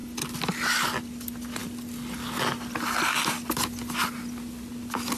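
A guinea pig nosing and biting at a plastic-lined bag of pea flakes: the bag rustles and crinkles in short bursts with small clicks, the loudest rustle near the end.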